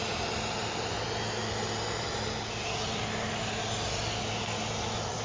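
Aerosol can of Owner's Choice foaming tire shine spraying in a steady hiss onto a tire sidewall, laying down a coat of white foam.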